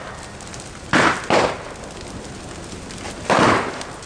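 Loud sharp bangs at a large bonfire: one right at the start, two in quick succession about a second in, and another about three and a half seconds in, over the low background of the fire.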